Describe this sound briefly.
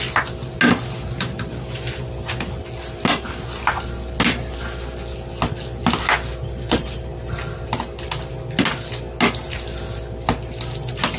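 A utensil clicking and tapping irregularly against the bowl as mashed boiled squash batter is stirred and mashed.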